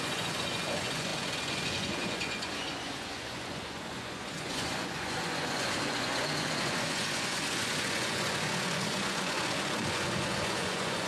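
Diesel engine of a Mitsubishi light truck running as the truck drives slowly past close by and manoeuvres, getting louder midway, with one short knock about nine and a half seconds in.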